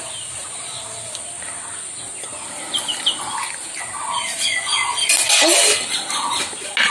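Birds chirping with short calls from about three seconds in, a louder call falling in pitch a little after halfway, and one sharp click near the end.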